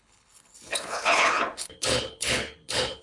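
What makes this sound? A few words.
hammer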